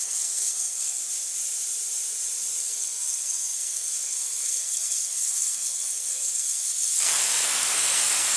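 Pressure cooker on a gas flame hissing steadily as steam escapes around its weighted whistle valve. About seven seconds in, the weight lifts and steam blasts out much louder: the cooker's first whistle, the sign it has reached full pressure.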